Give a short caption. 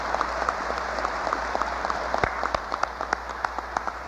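Audience applauding.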